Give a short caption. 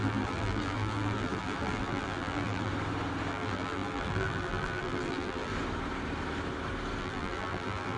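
Harley-Davidson V-twin engine running steadily while the motorcycle cruises, with wind rushing over the microphone.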